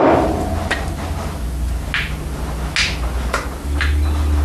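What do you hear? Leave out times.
Plastic soft-faced hammer knocking a new universal joint's needle-roller bearing cups into place in a steel bench vise: a few sharp blows with a short metallic ring.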